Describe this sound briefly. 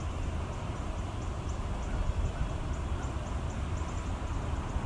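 Steady outdoor background at the water's edge.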